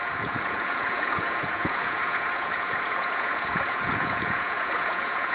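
Soft, irregular scratching of a striped skunk digging in soil, a few scrapes a second, over a steady hiss with two faint steady tones.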